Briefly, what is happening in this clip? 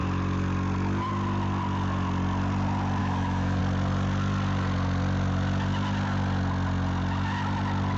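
150cc scooter engine held at high revs during a burnout while its rear tyre spins against the ground.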